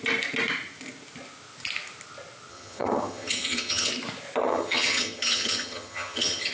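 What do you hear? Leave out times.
Snap-ring pliers and a steel circlip clicking and clinking against the metal head of a Coats M-76 wheel balancer as the circlip is worked into its groove.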